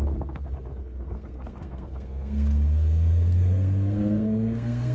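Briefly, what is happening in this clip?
Chevrolet S10 pickup's stock four-cylinder engine pulling hard through a manual gearbox: a steady loud drone.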